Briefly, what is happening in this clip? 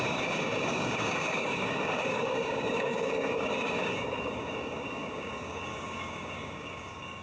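Freight cars of a mixed freight rolling past on steel rails, a loud steady rumble and clatter of wheels.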